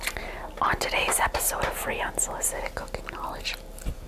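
A woman whispering softly, with small lip-smacking kisses in between.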